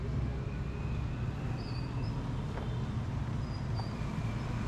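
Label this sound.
street traffic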